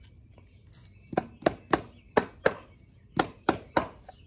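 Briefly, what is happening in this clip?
Rubber mallet striking the wooden boards of a door frame, driving the frame together around black wrought iron balusters. Dozens of sharp knocks come in quick runs of several blows, with short pauses between the runs.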